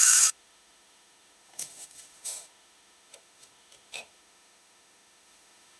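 Grinding wheel grinding down the head of a steel deck screw that is spun in a drill chuck, cutting off suddenly about half a second in. After it come a few faint, short clicks.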